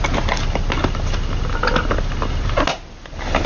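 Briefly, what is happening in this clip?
Plastic VHS cassette shell being handled and fitted together by hand: light clicks, taps and rubbing of plastic parts.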